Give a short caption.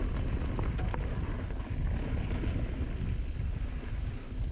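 Wind buffeting the microphone over the rumble of mountain bike tyres rolling fast on a dirt trail, with scattered sharp clicks and rattles from the bike as it hits bumps.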